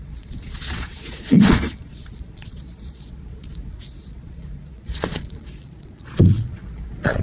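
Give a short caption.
Paper crinkling and rustling as a glass bottle is handled on a paper-covered work surface. It is broken by four dull thumps, the first the loudest, as the bottle or hands knock down on the table.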